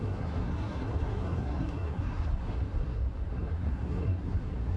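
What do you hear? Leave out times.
Double-stack intermodal container train rolling steadily past: a continuous low rumble and rattle of wheels on rail and cars.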